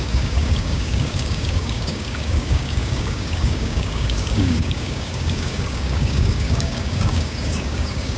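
Water trickling and running steadily in a flooded rice paddy, with a low rumble that comes and goes and a few small clicks.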